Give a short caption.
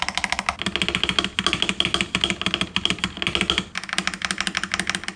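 Typing on mechanical keyboards: first an Epomaker TH66 with Gateron Pro Yellow linear switches, quieter and softer.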